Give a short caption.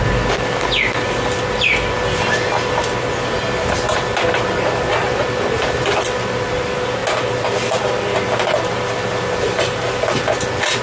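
Scattered light clicks and taps of a small screwdriver working along the edge of an LCD TV's sheet-metal back chassis.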